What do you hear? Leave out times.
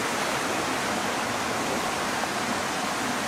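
Shallow rocky stream flowing, a steady even rush of water.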